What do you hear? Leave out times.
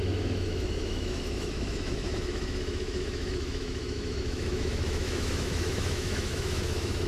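Adventure motorcycle's engine running steadily at low trail speed while riding a rough dirt forest track.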